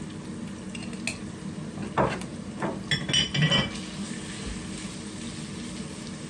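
A wooden spatula scraping and knocking against a stone-coated non-stick frying pan as minced meat, onions and peppers are stirred, with a quick run of knocks about three to four seconds in. A faint sizzle comes from the mince browning in the pan.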